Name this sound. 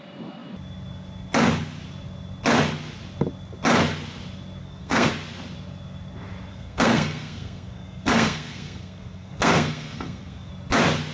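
hammer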